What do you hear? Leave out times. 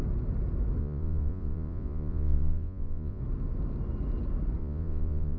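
A car being driven: a steady low rumble of engine and road noise that holds throughout, with a few faint ticks.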